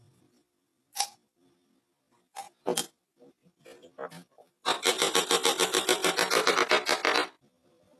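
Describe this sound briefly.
A few scattered knocks and clicks.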